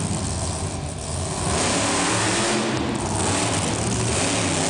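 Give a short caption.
Bounty Hunter monster truck's engine revving hard, rising and falling in pitch over and over as the truck is thrown around the dirt floor.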